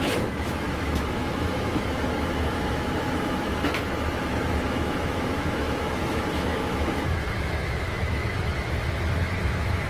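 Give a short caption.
Steady ambient noise on a Boeing 787 flight deck: a constant low rumble of airflow and ventilation with a faint steady whine.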